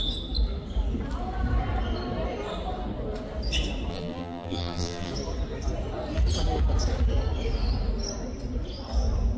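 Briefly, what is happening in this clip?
A basketball bounced on the gym floor in short runs of dribbles at the free-throw line, with spectators talking throughout.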